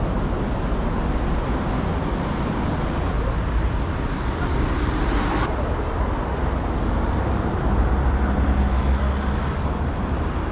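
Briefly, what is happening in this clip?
City street traffic: cars driving past over a steady rush of road noise.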